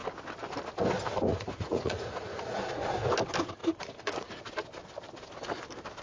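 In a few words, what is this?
nail gun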